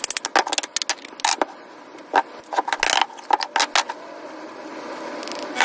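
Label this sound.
chisel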